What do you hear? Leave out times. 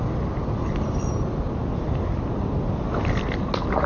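Daiwa Revros spinning reel being cranked while playing a hooked tarpon on ultralight tackle, under a steady low rumble.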